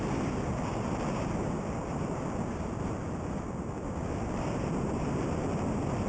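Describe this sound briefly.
Wind rushing over the microphone of a powered paraglider gliding with its engine stopped after an engine failure; no motor is heard.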